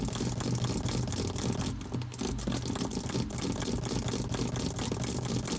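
Rapid, closely spaced keystrokes on a computer keyboard, clicking steadily while text is deleted, over a steady low electrical hum.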